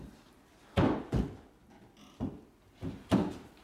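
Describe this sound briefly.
A series of heavy thuds, about five, coming irregularly and partly in pairs.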